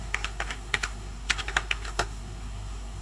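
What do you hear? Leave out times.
Computer keyboard keys being typed in short bursts of quick taps, with pauses between the bursts, as a few words are entered.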